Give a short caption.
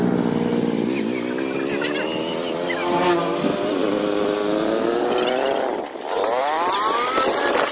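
Small motorcycle engine running under way, its pitch rising and falling again and again as the bike accelerates along the road.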